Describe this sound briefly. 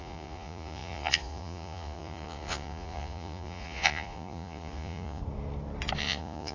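Handling noise on a body-worn camera: scattered sharp clicks and knocks over a steady low hum.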